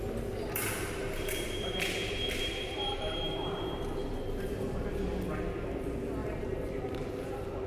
Radley, Abingdon, UK - Fencing ambience with contact alarms
In the last day of fencing course, the use of contact alarms are introduced. Therefore you can hear several bouts going on simultaneously. Appears to build in intensity of combat/competition